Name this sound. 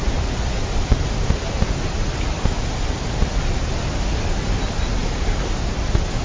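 wood pigeon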